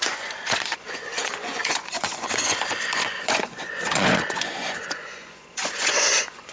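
Handling noises at a workbench: scattered clicks and knocks, scraping and rustling as things are set down and moved, with a louder rustle about four seconds in.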